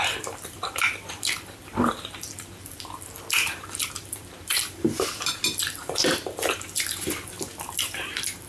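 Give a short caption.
Close-miked eating sounds: chewing and wet mouth noises from someone eating egusi soup with potato fufu by hand, with frequent short sharp smacks and clicks.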